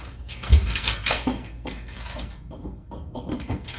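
Handling noise as a clothes dryer's power cord is plugged into the wall outlet: a string of light clicks and knocks, with a dull thump a little under a second in.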